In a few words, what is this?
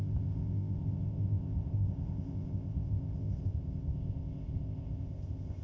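car interior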